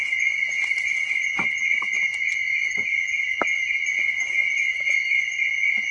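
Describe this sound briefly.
Crickets calling in a steady, high-pitched, pulsing chorus, with scattered light clicks and knocks from bamboo and utensils being handled.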